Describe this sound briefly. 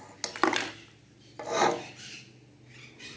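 Kitchen knife sawing and scraping through a large round of fresh homemade cheese on a glass plate, slow and hard going because the round is so big.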